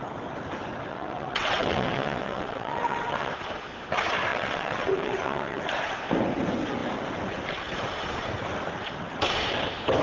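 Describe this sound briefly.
Ice hockey play on a rink: skates scraping and hissing on the ice.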